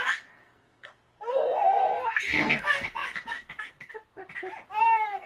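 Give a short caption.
A baby laughing in several bouts, with short breaks between.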